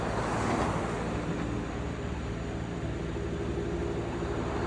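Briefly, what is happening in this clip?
Road traffic at an intersection.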